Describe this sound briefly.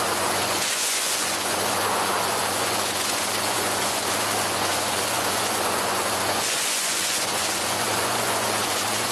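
Gyroplane engine and propeller running steadily in cruise flight.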